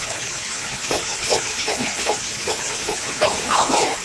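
A baby giggling in short bursts over a steady hiss.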